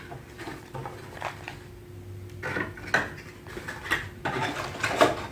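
Cardboard packaging and a small plastic TV box being handled: a few scattered clicks, knocks and rustles.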